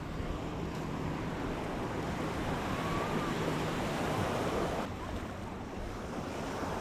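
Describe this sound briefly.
Small waves washing up on a sandy shore, a continuous surf wash that swells and eases, with some wind on the microphone.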